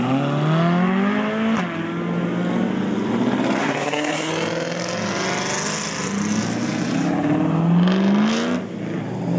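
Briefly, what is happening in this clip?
Several sports and muscle cars, among them a Ferrari 458 Italia and a Ford Mustang GT, accelerating hard one after another. Their engine notes climb in pitch again and again as they shift up through the gears.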